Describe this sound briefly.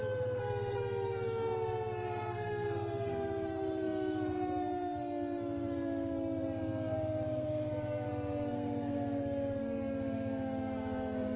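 A loud siren-like wail made of several tones together, falling slowly and steadily in pitch throughout, over a steady low hum.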